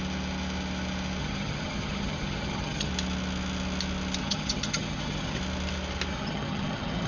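A steady low electrical hum, with a quick run of sharp clicks about two and a half to four and a half seconds in from a ratcheting wire crimper squeezing terminals onto wires.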